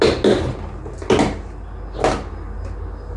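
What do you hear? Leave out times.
A lid being taken off the salad container and handled: a series of sharp clicks and knocks.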